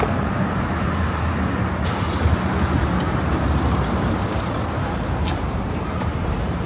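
Street traffic: a motor vehicle's engine and tyres running steadily, with a few faint clicks.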